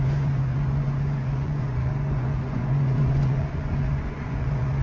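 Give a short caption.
2023 Toyota GR86's 2.4-litre flat-four engine heard from inside the cabin at highway speed, a steady drone over tyre and road noise.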